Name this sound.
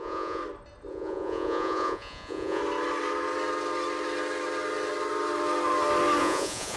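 steam train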